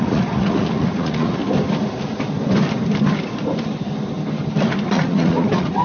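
Glasgow single-deck tram running along its track: a steady rumble of wheels on rail with irregular sharp knocks and rattles.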